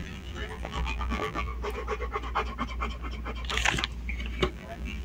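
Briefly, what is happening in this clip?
Large dog panting faintly, mouth open.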